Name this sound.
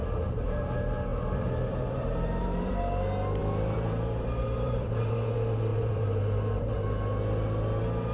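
car engine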